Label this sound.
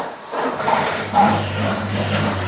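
cupboard door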